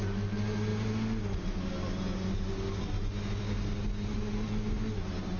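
Lada VFTS rally car's four-cylinder engine heard from inside the cabin, running hard. Its note is mostly steady, dips briefly about one and a half seconds in, and steps down about five seconds in.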